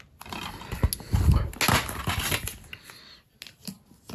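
Plastic DVD case being handled and opened: rustling with a sharp click about a second in and a louder snap just before two seconds, then a few faint ticks.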